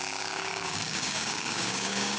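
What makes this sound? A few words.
car engine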